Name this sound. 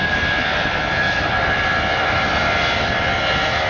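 jet engine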